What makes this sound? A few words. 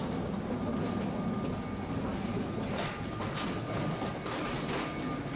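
rolling suitcase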